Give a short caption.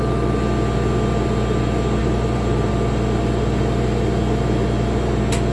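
Steady hum of the International Space Station's cabin ventilation fans and equipment.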